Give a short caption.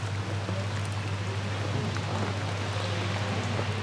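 Pot of carp fish stew simmering in an enamel cauldron, a steady bubbling patter, with a few sharp clinks of the metal ladle against the pot and bowl.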